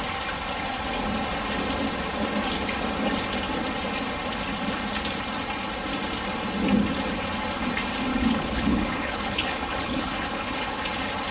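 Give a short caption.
Steady rain falling, with a few louder close drops or splashes.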